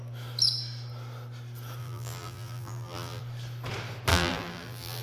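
Basketball being played on a gym court: a short high squeak about half a second in, then one loud thump of the ball about four seconds in, over a steady low hum.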